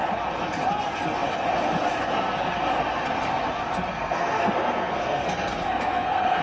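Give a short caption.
Hockey game broadcast playing on a TV in the room: a steady arena crowd noise with play-by-play commentary underneath.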